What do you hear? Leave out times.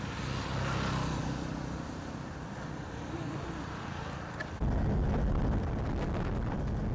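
Road traffic noise that swells and fades as a vehicle passes.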